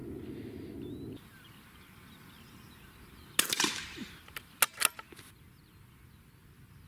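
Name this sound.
rifle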